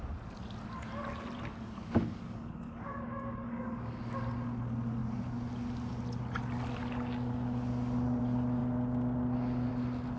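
A distant engine's steady low hum, growing louder through the second half. A single sharp knock comes about one and a half seconds in.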